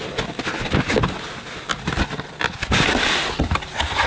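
Screwdriver cutting through the packing tape on a cardboard shipping box: scattered sharp clicks and scrapes, then a longer tearing rasp about two and a half seconds in.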